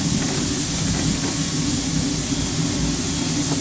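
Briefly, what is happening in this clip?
Steam locomotive moving slowly tender-first, a steady low rumble with faint scattered light knocks.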